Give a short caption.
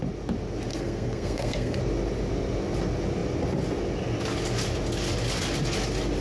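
Plastic net bag of carrots being torn open and handled: irregular crinkling and sharp cracks, with the odd knock of carrots, over a steady low hum.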